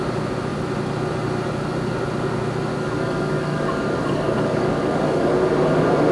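Poreba TPK-90 engine lathe's geared headstock and main drive running. From about four seconds in, its whine rises steadily in pitch and grows louder as the spindle speeds up to a higher speed.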